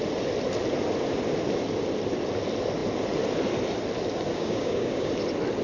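Fast river water rushing over a weir and a boulder bed, a steady rush that holds at the same level throughout.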